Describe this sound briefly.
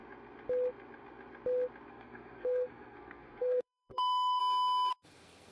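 A countdown-style beep effect.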